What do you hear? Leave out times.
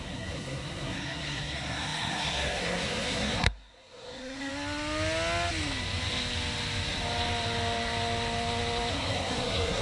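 Suzuki GSX-R sport bike's inline-four engine pulling away and accelerating.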